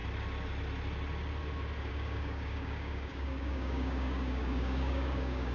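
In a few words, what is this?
backup alarm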